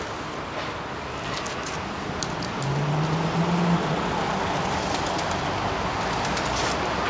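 A motor vehicle's engine running close by on the street; about two and a half seconds in it grows louder and its note climbs briefly, then it carries on more steadily.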